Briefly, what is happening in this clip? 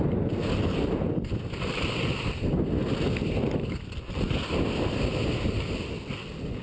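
Wind buffeting a helmet camera's microphone as a telemark skier descends, with skis scraping and hissing over packed snow.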